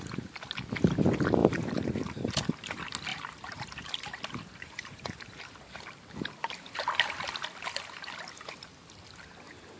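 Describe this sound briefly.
Siberian husky lapping water non-stop from a bowl, a rapid run of wet laps and splashes.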